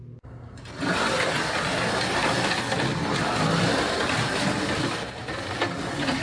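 HO-scale AFX slot cars running laps on the track, their small electric motors and pickups whirring loudly, starting about a second in.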